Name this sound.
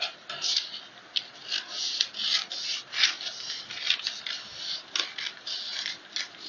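scissors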